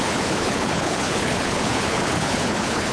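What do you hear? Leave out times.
Waterfall: water pouring and splashing in a steady, loud rush with no change.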